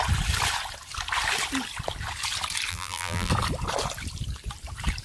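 Shallow muddy water splashing and trickling as a person wades through it and gropes in it by hand, with many short splashes and drips that thin out near the end.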